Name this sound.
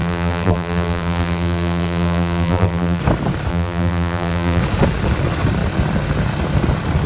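quad bike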